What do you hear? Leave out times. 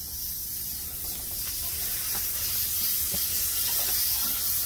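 Paint spray gun hissing in repeated trigger pulls.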